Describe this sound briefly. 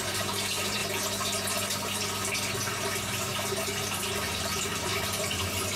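Water trickling and splashing steadily through a hydroponic growing system's pipes, over a steady low hum.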